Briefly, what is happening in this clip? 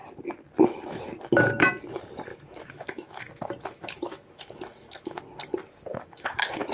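Continuous crunching and chewing as pani puri are eaten rapidly one after another. Crisp, hollow fried puri shells filled with spiced water are crushed whole in the mouth, in irregular bursts with no pause.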